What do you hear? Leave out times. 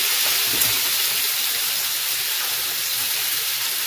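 Food sizzling on a griddle, a steady hiss.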